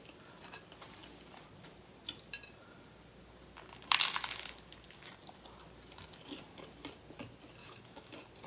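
A single short bite into the bread of a cheesesteak sub roll about three and a half seconds in, followed by faint chewing. Otherwise it is very quiet.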